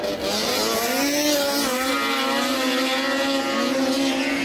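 Racing snowmobile engines passing close on an ice oval track, the engine pitch rising about a second in and then holding a steady high drone as the sleds run on.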